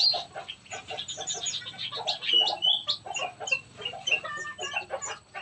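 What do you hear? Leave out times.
Several songbirds chirping and calling in an aviary.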